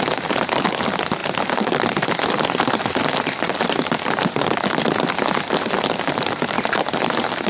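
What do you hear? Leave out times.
Steady rain falling, a dense, even patter of drops that does not let up.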